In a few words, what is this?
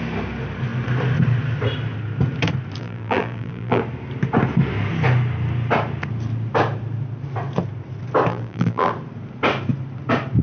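footsteps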